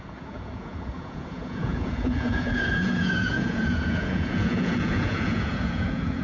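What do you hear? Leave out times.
Double-deck regional train running past on the platform track, pushed by a DB class 112 electric locomotive.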